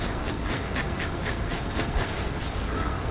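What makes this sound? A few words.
pencil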